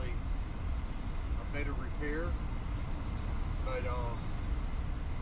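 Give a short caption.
Steady low rumble of road and engine noise inside a moving van's cabin, with a man talking over it.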